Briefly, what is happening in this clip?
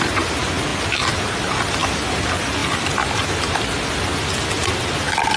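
Giant panda biting and chewing a raw carrot: irregular crisp crunches and snaps over a steady hiss.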